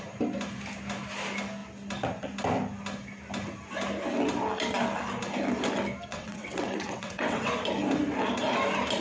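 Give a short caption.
Metal spoon stirring a liquid jelly mixture in an aluminium pot, scraping and clinking against the pot's sides and bottom, with a few sharper clinks.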